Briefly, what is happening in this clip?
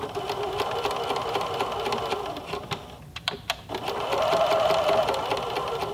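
Electric domestic sewing machine sewing a straight stitch along a seam.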